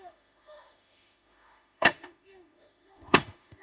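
Three sharp, hard strikes, at the start, about two seconds in and about a second later, each with a short ring after it, like blows of a tool on wood.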